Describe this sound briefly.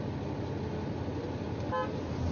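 2012 NABI 416 transit bus running with steady engine and road noise and a couple of faint clicks.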